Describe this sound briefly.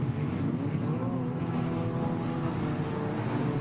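Several banger-racing cars' engines running and revving together, their pitches rising and falling as the drivers accelerate and lift off.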